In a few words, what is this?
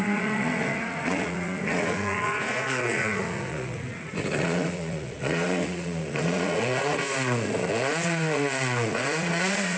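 race car engine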